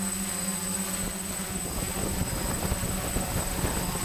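DJI F550 hexacopter's brushless motors and propellers humming steadily as it flies low over the grass. The sound turns rougher as it nears the ground, and near the end the pitch drops as the motors throttle down for landing.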